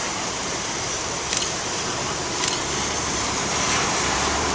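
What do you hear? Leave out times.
City transit bus drawing near and passing close on wet pavement.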